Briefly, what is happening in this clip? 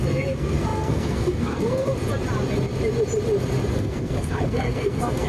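Steady engine and road noise inside an open-sided passenger vehicle on the move, with people's voices talking over it.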